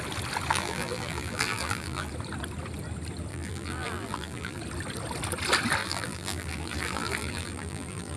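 River-bank ambience: a steady low rumble with faint water sounds and a few faint, short higher-pitched calls scattered through it.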